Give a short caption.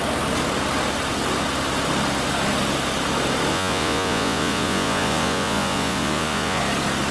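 Light aircraft piston engine idling, a steady drone that holds one pitch throughout.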